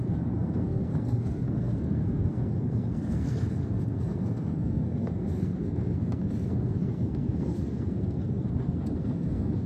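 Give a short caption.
Escalator running: a steady mechanical hum with a low drone under a broad rumble, and a few faint clicks now and then.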